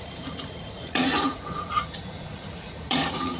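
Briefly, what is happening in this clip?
Steel spatula scraping and clinking against a metal kadhai as deep-fried marinated meat pieces are lifted out of hot oil, which sizzles steadily underneath.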